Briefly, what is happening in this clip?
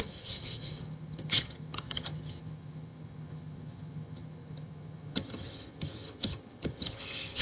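Stickers being peeled and pressed onto paper planner pages, with paper and plastic sheets rustling and crinkling. The sound comes in irregular bursts.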